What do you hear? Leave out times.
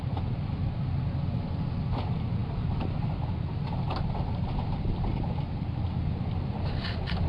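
An engine idling steadily, a low even drone.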